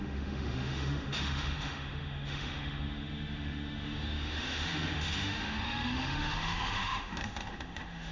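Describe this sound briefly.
Abarth 595 Turismo's tuned turbocharged 1.4-litre four-cylinder through an Akrapovic exhaust, accelerating hard through the gears inside a tunnel. The revs climb and drop back at each shift, echoing off the tunnel walls.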